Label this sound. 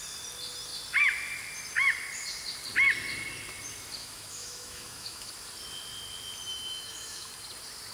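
bird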